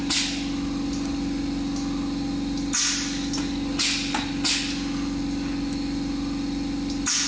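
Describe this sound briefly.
Automatic glue dispensing machine running with a steady hum.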